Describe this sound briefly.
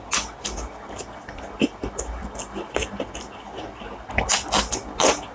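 Close-miked chewing of food with the mouth. Small scattered clicks and smacks come first.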